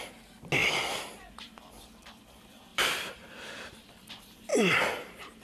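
A man's forceful, breathy exhales while hitting flexing poses, four sharp blasts of breath, two of them ending in a short falling grunt.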